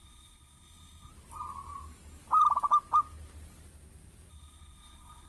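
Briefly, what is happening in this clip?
Zebra dove (perkutut) cooing.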